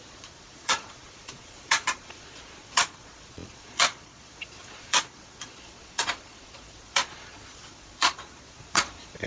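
Sharp clicks of LEGO plastic, about a dozen at roughly one a second, as the hinged hull panels of a LEGO Millennium Falcon are folded shut one after another.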